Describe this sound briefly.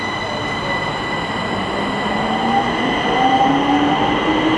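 Electric train accelerating: its motor whine rises slowly in pitch and the sound grows louder, over a steady rumble with a few constant high tones.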